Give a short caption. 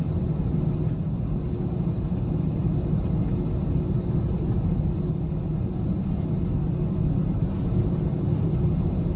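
Airbus A320-214's CFM56 turbofan engines at taxi idle, heard inside the cabin over the wing: a steady low hum with a steady high-pitched whine above it.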